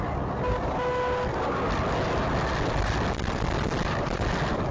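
A car horn sounds twice briefly. Then a loud rushing rumble follows as the car leaves the road and runs across a dry grass field.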